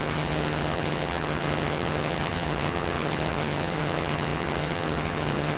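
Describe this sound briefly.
Strong wind rushing through the leaves of tall trees as a steady rushing noise.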